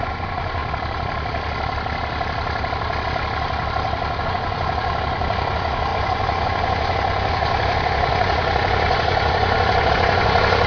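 IMT 539 tractor's three-cylinder diesel engine running steadily under load while pulling a harrow, getting louder as the tractor approaches.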